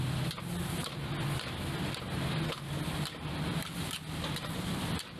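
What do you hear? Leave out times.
Pad thai stir-frying in a wok: steady sizzling.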